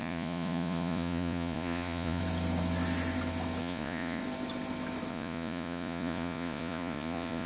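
Aquarium equipment humming steadily at a low pitch, growing louder for a few seconds about half a second in.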